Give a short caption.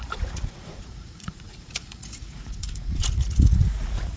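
Footsteps wading and squelching through shallow water and mud, with small clicks and knocks.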